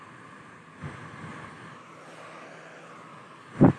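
Hair dryer running with a steady blowing noise, broken by a soft thump about a second in and a much louder thump near the end.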